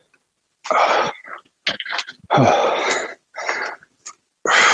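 A man's heavy, forceful breaths, exhaling hard about once a second, in time with resistance-band rows. One breath near the middle carries a short grunt.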